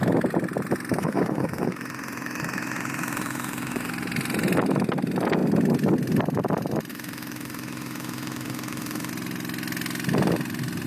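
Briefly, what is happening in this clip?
Motocross bike engine running steady, with louder crackly stretches that come and go.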